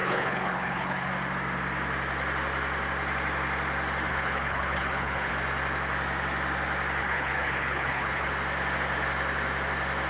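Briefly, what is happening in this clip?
Ford TW-20 tractor's six-cylinder turbo diesel running steadily as the tractor drives, heard from inside the cab.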